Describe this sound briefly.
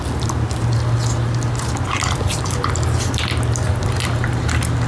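Border Collie gnawing and chewing a raw meaty bone: irregular small clicks and crunches of teeth on bone and meat, faint and continuing throughout.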